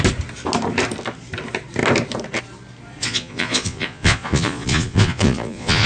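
Irregular clicks and knocks of hard plastic and metal as a netbook's LCD panel and hinge brackets are handled and refitted, with a short rustle near the end.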